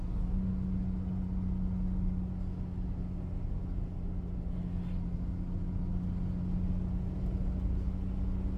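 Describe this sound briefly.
Chrysler Valiant CM's 265 Hemi straight-six heard from inside the cabin while driving, a steady engine drone over road rumble.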